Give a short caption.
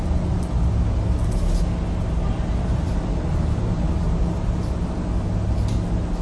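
Steady low rumble and hum of background noise, with a few faint light ticks.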